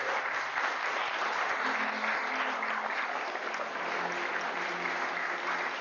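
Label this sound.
applause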